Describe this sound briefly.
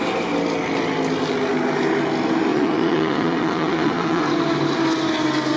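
Several GT3 race car engines running as a line of cars comes past one after another, their engine notes overlapping and shifting in pitch.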